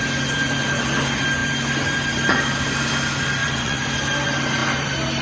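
Hydraulic power unit of a 50-ton cold press running: a steady motor-and-pump hum with a constant high whine over it. A single light knock comes about halfway through.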